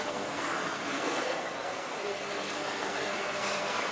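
Rows of firework fountains spraying sparks in a pyrotechnic waterfall, a steady rushing hiss with a fine crackle.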